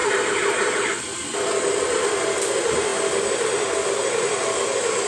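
Battery-powered toy helicopter's motor and gears running with a steady whir as its rotor spins, dipping briefly about a second in.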